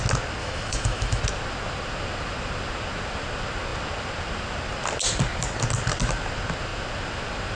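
Computer keyboard keys being typed in short bursts: a quick run of taps at the start, a few more just under one and a half seconds in, and a louder flurry about five seconds in.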